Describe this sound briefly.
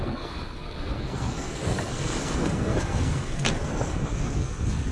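Fast river water rushing and splashing around a kayak running riffles, with paddle strokes in the water. Wind buffets the microphone throughout.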